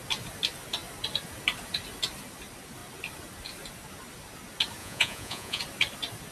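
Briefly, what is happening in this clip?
Computer keyboard keys clicking in three short, irregular bursts of typing, separated by pauses.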